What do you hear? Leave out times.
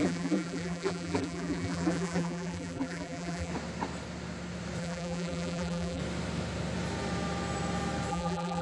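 Two local passenger trains passing each other on adjacent tracks: a steady low drone under the carriage wheels clacking over rail joints.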